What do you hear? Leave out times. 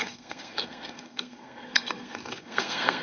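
Mostly quiet, with a few faint, sharp clicks and soft rubbing from small 3D-printed plastic pegs being handled and pushed into a plastic jig on a wooden board.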